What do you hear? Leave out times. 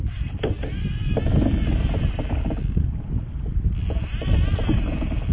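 Fishing reel being cranked fast against a hooked yellowfin tuna, its gears whirring in two spells that waver up and down in pitch, over the rumble of wind on the microphone.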